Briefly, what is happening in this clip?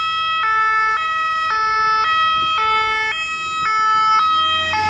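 French two-tone emergency vehicle sirens, the alternating high-low 'pin-pon', with engine and traffic rumble underneath.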